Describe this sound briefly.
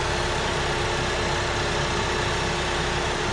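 Hyundai i10's engine running steadily, heard from beneath the car by the automatic gearbox just refilled with fluid.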